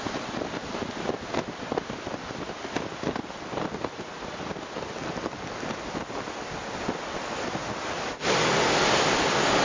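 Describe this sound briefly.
Blizzard wind gusting and buffeting the microphone.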